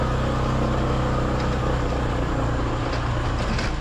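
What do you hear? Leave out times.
Honda ADV150 scooter's single-cylinder engine running under way on a rough dirt track.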